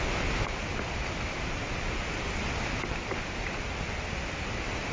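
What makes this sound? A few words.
wind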